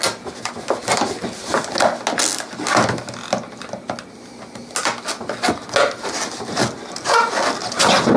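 Folding knife cutting and prying at rigid plastic clamshell packaging: irregular scrapes, clicks and crackles of the hard plastic.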